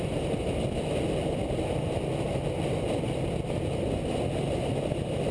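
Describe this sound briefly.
Onboard sound of a racing pickup truck at speed on a short oval: its engine running hard at nearly constant revs, mixed with heavy wind and road noise on the truck-mounted camera. The sound stays loud and steady, with hardly any rise or fall in pitch.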